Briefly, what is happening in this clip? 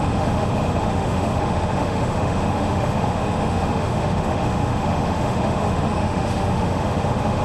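Detroit Diesel Series 60 engine of a 2001 MCI D4000 coach, heard from on board, running steadily.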